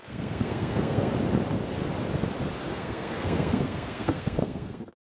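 A steady rushing noise that starts abruptly about half a second in and cuts off suddenly near the end.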